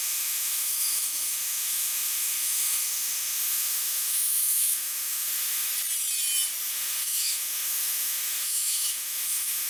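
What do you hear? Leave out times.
Electric angle grinder running without a break, its disc cutting through the metal hog rings that clamp the upholstery to a car seat's spring frame, a steady high hiss of metal being ground.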